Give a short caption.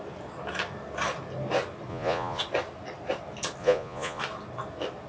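Close-miked eating sounds.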